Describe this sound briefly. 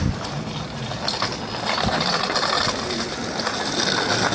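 Kick scooter wheels rolling over rough asphalt.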